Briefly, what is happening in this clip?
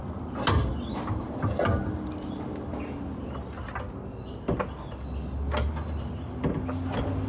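Scattered metallic clunks and clicks of hand tools and parts on the differential housing and its mounting.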